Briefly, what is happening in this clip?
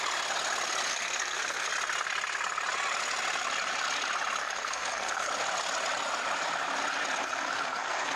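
English Electric Class 37 diesel locomotive passing under power with a train of coaches.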